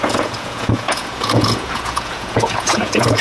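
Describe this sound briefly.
Scattered metal clinks and knocks from an e-bike geared hub motor being handled on a wooden worktop.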